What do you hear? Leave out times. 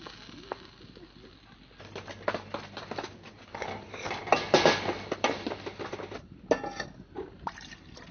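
A wooden spatula scraping lightly in a small metal frying pan.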